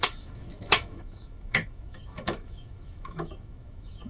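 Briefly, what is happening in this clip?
Hands handling the parts of an opened portable power station: scattered clicks and knocks of circuit board and metal chassis.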